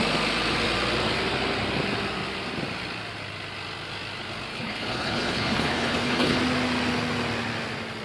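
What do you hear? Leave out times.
Valtra T120 tractor's diesel engine running as it pulls an Amazone AD 3000 Super seed drill across a field.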